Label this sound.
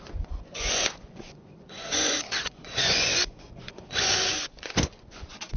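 drill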